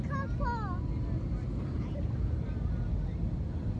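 Steady low rumble of an airliner cabin, engine and airflow noise heard from a passenger seat, with a voice briefly chattering or laughing in the first second.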